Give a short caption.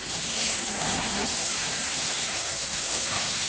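CNC plasma cutter torch cutting stainless steel sheet: a loud, steady hiss of the arc and air jet that runs without a break.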